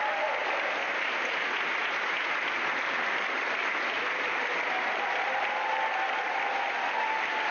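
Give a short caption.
Steady, sustained applause from a large audience and choir clapping together.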